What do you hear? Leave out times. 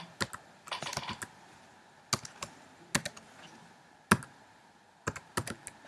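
Typing on a computer keyboard: sharp keystrokes in short quick runs, with single key presses and pauses between them.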